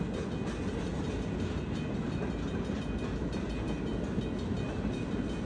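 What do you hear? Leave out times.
Freight cars of a long train rolling past: a loud, steady rumble and clatter of steel wheels on rail.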